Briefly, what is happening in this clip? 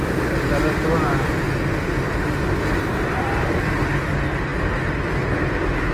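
Steady road and engine rumble of a car driving, heard from inside the cabin.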